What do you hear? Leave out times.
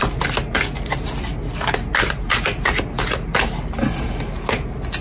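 A deck of tarot cards being shuffled by hand: an irregular run of quick, sharp card snaps and slaps, coming in clusters.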